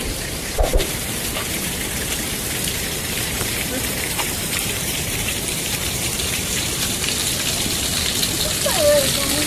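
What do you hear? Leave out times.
Steady rain falling.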